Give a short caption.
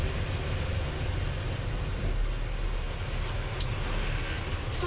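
Diesel engine of a Western Star tri-axle dump truck running steadily at low speed, heard from inside the cab as a deep, even rumble, with a few faint clicks.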